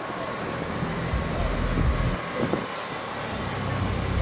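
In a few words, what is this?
vehicle engine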